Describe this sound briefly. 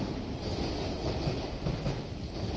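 Odakyu 30000 series Romancecar EXE train passing close by, its wheels on the rails making a steady running noise.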